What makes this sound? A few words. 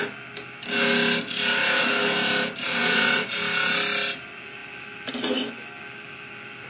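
wood lathe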